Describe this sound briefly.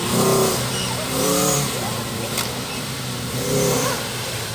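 Off-road 4x4's engine revved hard in repeated bursts, its pitch rising and falling, while the vehicle labours to climb out of a deep mud rut.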